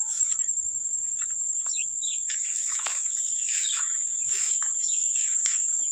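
Steady, high-pitched chorus of crickets and other insects, with scattered short falling chirps over it.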